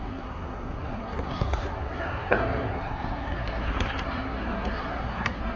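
Steady low background rumble with a few light clicks and knocks, the loudest about two and a half seconds in.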